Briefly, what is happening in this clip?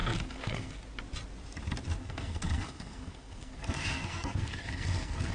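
Fingers squeezing and crushing a piece of cured construction foam, giving quiet, irregular bursts of crisp crunching and crackling with short pauses between squeezes, a meringue-like crunch.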